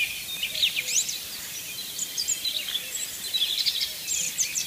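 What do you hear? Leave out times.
Morning chorus of many small birds chirping and singing at once, a continuous overlapping stream of short high calls.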